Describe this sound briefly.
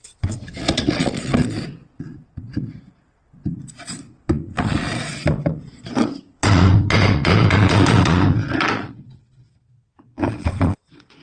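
Plywood parts rubbing, scraping and knocking together as they are fitted during a glue-up, and screw bar clamps being slid on and tightened. The rubbing comes in stop-start bouts, with a few sharp clicks.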